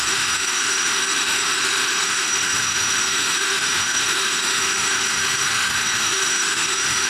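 DeWalt 18V cordless drill running at a steady high speed, spinning a brass rifle case while a dry cloth is held against it to polish it. The motor comes up to speed right at the start with a steady whine.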